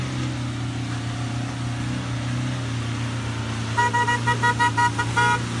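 Car horn giving a quick string of about eight short toots, over the steady drone of a running engine.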